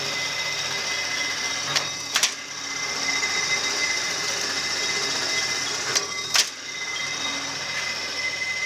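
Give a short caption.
Collet-type screw grooving machine running steadily with a thin high whine.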